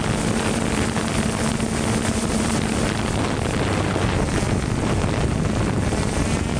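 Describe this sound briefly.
3DR Solo quadcopter's motors and propellers running steadily, heard through its onboard camera, with wind rushing over the microphone; the low hum shifts in pitch now and then.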